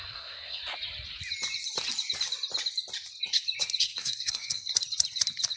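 Quick, even footfalls of a person running, starting about one and a half seconds in and stopping near the end, over a faint high steady chirring.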